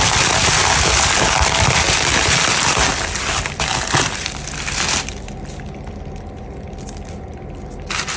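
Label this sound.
plastic packaging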